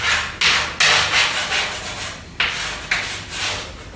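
Chalk scratching on a chalkboard in a series of quick short strokes, shading in a drawn shape, with a short pause partway through.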